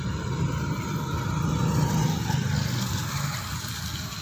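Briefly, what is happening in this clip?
Steady rain falling.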